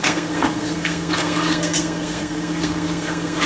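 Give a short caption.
Metal spoon clinking and scraping against a stainless steel bowl during a meal: scattered small clicks.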